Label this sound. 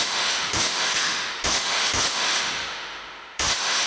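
rifle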